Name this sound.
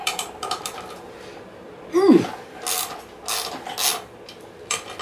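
ratchet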